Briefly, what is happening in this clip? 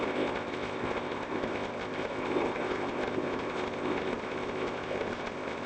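Car driving along a road: steady tyre and engine noise that holds even, with no sudden events.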